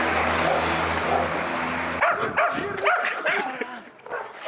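A dog barking and yipping repeatedly from about two seconds in. Before that, a steady rumbling noise with a low hum stops abruptly.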